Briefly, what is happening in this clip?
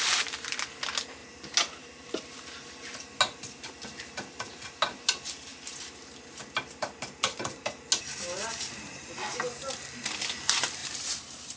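Kitchen cooking sounds.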